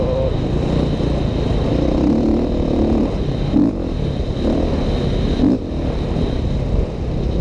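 Dirt bike engine running under way on a rough gravel trail, its note rising and falling with the throttle, with a few brief jolts in level.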